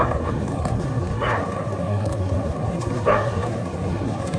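A dog barking three times, each bark short and about a second and a half to two seconds apart, over a steady low background rumble.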